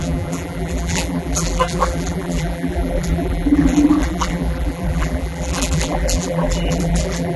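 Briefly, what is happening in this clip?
Guinea pigs moving about on hay and cage mesh: faint scattered rustles and light clicks.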